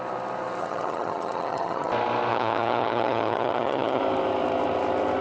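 Motorized paraglider's propeller engine droning overhead, a steady buzz that gets suddenly louder a little over one and a half seconds in, its pitch then sinking slowly as it passes.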